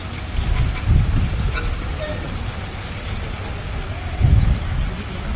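Wind buffeting the camera microphone: an uneven low rumble that surges about half a second in and again near the end.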